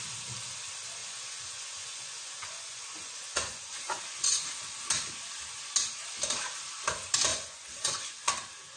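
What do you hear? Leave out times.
Food frying in hot oil on a gas stove.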